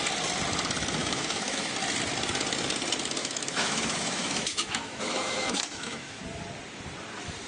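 GT221E-3020 computerized pattern sewing machine stitching at speed, a fast, even run of needle strokes that stops about five and a half seconds in.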